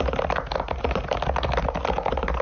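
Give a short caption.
Continuous typing on an FL-Esports OG-series retro mechanical keyboard.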